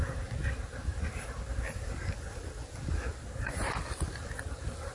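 Honey bees humming faintly from a frame of comb lifted out of the hive, over a low rumble. A few sharp clicks of the wooden frame being handled come about four seconds in.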